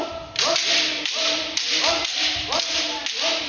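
Bamboo shinai cracking against armour and against each other, about a dozen sharp strikes from several sparring pairs, with a short echo after each. Held, rising kiai shouts from several kendoka overlap the strikes.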